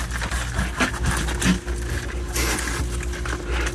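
Raccoons and a young skunk eating peanuts and seed from feed dishes on a wooden deck: faint, scattered crunching and clicking, with a steady low hum underneath.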